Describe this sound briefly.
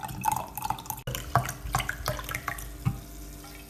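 A dark fizzy drink being poured from a bottle into a stemmed wine glass. The liquid glugs out of the bottle neck in quick pulses and fizzes in the glass.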